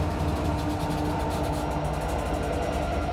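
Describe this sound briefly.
Loaded coal hopper cars of a freight train rolling past with a steady rumble and a rapid clicking of wheels over the rail.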